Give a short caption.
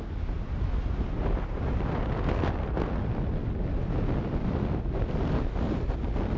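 Steady wind rush buffeting a helmet-mounted GoPro's microphone as a mountain bike rolls fast down a dirt trail, mixed with the rumble of the tyres on dirt.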